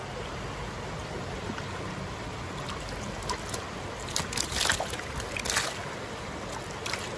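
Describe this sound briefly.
Creek water running steadily.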